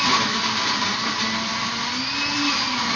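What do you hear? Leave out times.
Electric kitchen blender running at speed, blending coconut milk with ice cubes.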